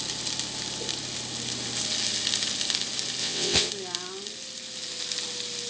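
Half-cooked broccoli florets, red onion and garlic sizzling in hot olive oil in a frying pan as the broccoli is added and stirred, with a steady frying hiss. A single sharp knock sounds about three and a half seconds in.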